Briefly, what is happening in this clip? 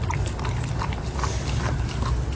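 A Siberian husky eating raw meat from a metal bowl: wet chewing and smacking.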